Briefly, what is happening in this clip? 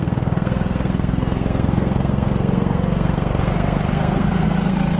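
Small go-kart engine running steadily and loud, with a fast, even pulsing beat.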